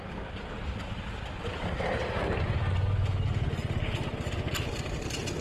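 Motorcycle engines going by on the road, one passing close and loudest about halfway through, over a steady low traffic rumble.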